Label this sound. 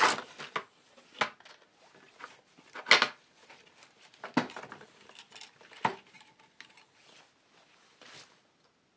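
metal clanking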